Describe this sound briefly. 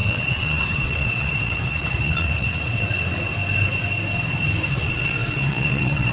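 A steady, unbroken high-pitched insect drone, with a low rumble underneath.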